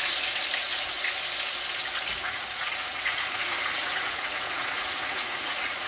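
Raw peeled peanuts sizzling in hot oil in a wok as they are scooped in: a steady hiss.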